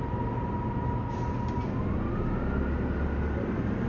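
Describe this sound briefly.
2004 Orion VII CNG bus's Detroit Diesel Series 50G natural-gas engine and ZF Ecomat 2-HP592C automatic transmission running at a steady pitch with a constant whine over a low rumble.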